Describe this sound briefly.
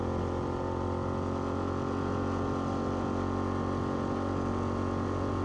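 Coleman BT200X mini bike's 196cc single-cylinder four-stroke engine running under way.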